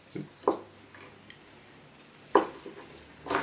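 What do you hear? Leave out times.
Pliers gripping and bending a lure's wire frame to a 90-degree angle: a handful of separate sharp metallic clicks and knocks.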